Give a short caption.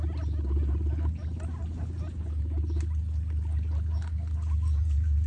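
Several guinea pigs chewing leafy greens and watermelon: a dense run of small crunching and clicking bites over a steady low hum.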